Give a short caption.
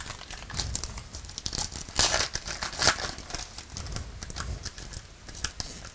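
Trading card pack wrapper being torn open and crinkled by hand, with cards rubbing and clicking against each other. Faint.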